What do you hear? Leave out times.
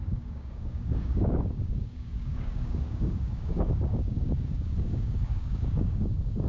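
Wind buffeting the microphone of a GoPro on a bicycle ridden slowly along an asphalt road: a low, gusty rumble that swells and eases irregularly.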